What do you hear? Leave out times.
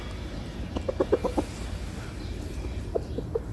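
Rooster clucking as it pecks at the grass.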